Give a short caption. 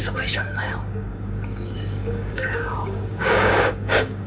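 Eating sounds from an ASMR tteokbokki mukbang played through laptop speakers: chewing and short wet clicks and smacks of someone eating saucy rice cakes, over a steady low hum.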